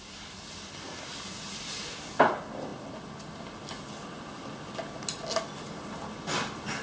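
Metal clinks and clicks of a compression tester and hand tools being handled, with one sharp click a little under two and a half seconds in and a few lighter clinks later, over a faint steady hum.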